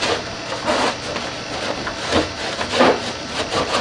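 A cloth wetted with wax and grease remover wiping over a fiberglass snowmobile hood in irregular rubbing strokes, with one louder stroke about three seconds in. It is a second wipe to clear sanding dust before a wrap is applied.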